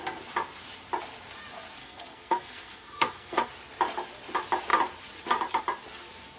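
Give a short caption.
Wooden spatula scraping and knocking against a stainless steel karahi in quick, irregular strokes, stirring rice flour into boiling water as it thickens into a stiff dough.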